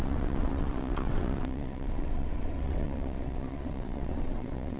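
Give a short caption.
Steady low rumble inside a moving aerial cable-car cabin, with a few faint ticks.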